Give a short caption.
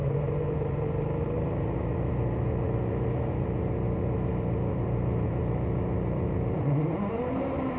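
Rally car engine held at a steady note.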